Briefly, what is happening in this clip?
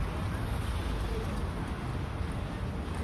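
Street traffic heard from an open horse-drawn carriage: steady road noise over a low rumble.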